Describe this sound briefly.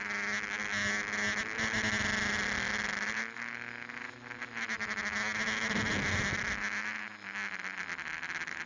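Tricopter motors and propellers whirring loudly as heard through the onboard camera, their pitch swooping up and down with the throttle through the manoeuvres.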